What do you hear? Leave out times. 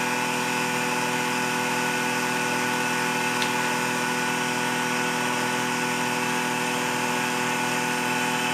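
Home-built three-coil Bedini-style pulse motor running steadily: its small magnet rotor spinning as the transistors pulse the coils, giving an even hum made of several tones.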